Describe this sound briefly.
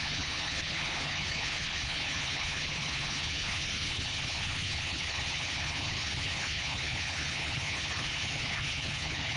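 Band sawmill (a Bandsaw36 from Pandan, Taiwan) running steadily, its vertical blade ripping lengthwise through a mahogany log. A low machine hum lies under a continuous hiss of the cut.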